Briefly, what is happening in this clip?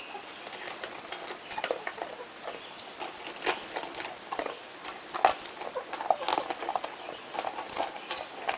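Doberman crunching dry kibble from a stainless steel bowl, with small clicks of food and teeth against the metal.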